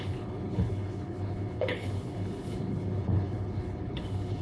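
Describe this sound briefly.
A spatula scraping cake batter out of a plastic jug over a stainless steel bowl.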